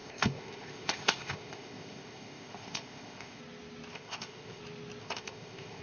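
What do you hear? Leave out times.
Scattered clicks and light knocks as hands turn over a homemade metal instrument case and pick small screws off a work mat, over a steady faint hum.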